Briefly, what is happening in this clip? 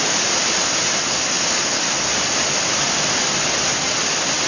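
Heavy tropical downpour: a steady, even hiss of rain pouring onto roofs and a wet street.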